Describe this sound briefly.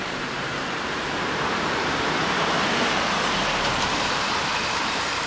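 Road traffic noise: a vehicle passing on the street.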